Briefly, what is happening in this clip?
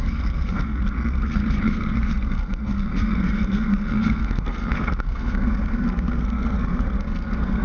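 Steady rush of wind on the microphone and tyre noise on asphalt from a bicycle coasting fast downhill on a paved road.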